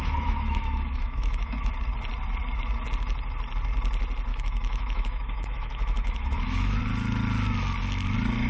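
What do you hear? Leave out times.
Road traffic: cars and vans drive close past, their engine notes rising and falling as each goes by, over a steady low rumble.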